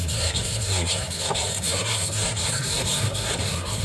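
A88 steel golok blade being rubbed back and forth on a natural whetstone: a continuous gritty scraping of steel on stone, which the sharpener takes from its sound as a sign that the edge is biting on the stone.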